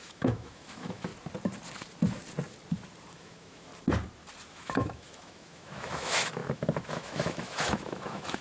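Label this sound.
firewood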